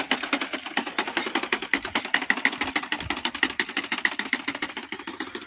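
Hand-pushed single-wheel seed planter rolling over tilled soil while sowing peanuts. Its wheel-driven seed-metering mechanism makes rapid, even clicking. The seeds are now being metered correctly, no longer dropping ten at a time.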